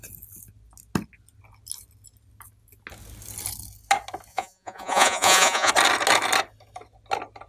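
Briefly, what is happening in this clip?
Hard plastic toy cases being handled and opened, giving scattered sharp clicks and knocks.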